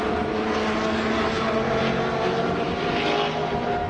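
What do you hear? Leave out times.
Several saloon race car engines at racing pace, their overlapping notes rising and falling as the cars accelerate, lift off and pass along the circuit.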